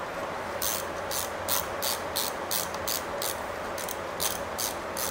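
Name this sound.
ratchet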